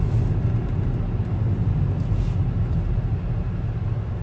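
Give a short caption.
Car cabin noise while driving: a steady low rumble of road and engine noise heard from inside the car.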